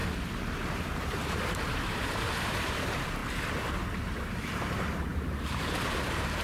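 Wind on the microphone and small waves washing, swelling and fading every couple of seconds, over a low steady hum from the ships' engines.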